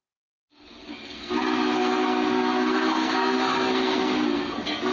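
Train whistle: a hiss starts under a second in, then about a second later a steady chord of several whistle notes sounds over the hiss. It is held for about three seconds, breaks briefly near the end, and sounds again.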